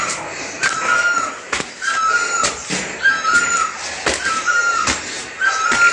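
Footsteps climbing stone stairs, landing about every half second to second. Over them a short hooked high note repeats very regularly, about once every 1.2 seconds.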